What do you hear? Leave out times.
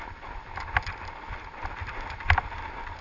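Fat bike riding over snow: the wide knobby tyres rolling on packed snow, with frequent knocks and rattles from the bike over bumps and a low rumble of wind on the microphone.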